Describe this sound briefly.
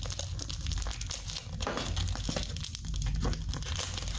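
Heavily glued cardboard carton being torn open by hand: a steady run of ripping and crackling cardboard and crinkling packaging, with many small sharp snaps.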